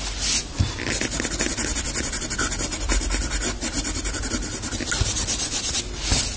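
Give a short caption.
White charcoal pencil scratching and rubbing across a paper tile as highlights are drawn in, with a few brief knocks.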